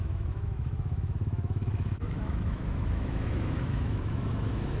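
A motorbike engine running close by, a low steady rumble, with faint voices in the background.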